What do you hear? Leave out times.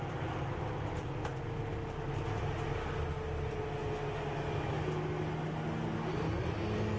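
Scania/Alexander Dennis Enviro400 double-decker bus heard from inside the lower saloon while running at speed: a steady diesel engine drone over road noise. The engine note steps and glides in pitch a few times as the bus changes speed, with a faint whine above it and light rattles from the interior.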